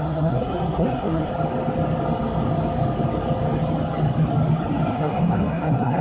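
ABA double-screw HDPE film blowing machine running: a steady mechanical hum from its extruder drives and blowers, with a constant tone held through it.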